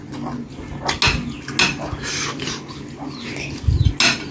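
Eating sounds: chewing and wet lip smacks with short sharp clicks, then a few louder clicks and a low thump near the end as a hand scoops food from a plate.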